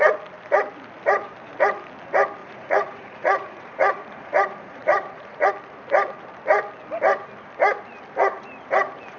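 German shepherd barking steadily and rhythmically, about two barks a second, at a decoy in a blind: the hold-and-bark exercise of IGP protection work.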